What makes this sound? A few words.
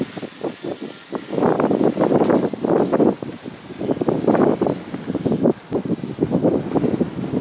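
wind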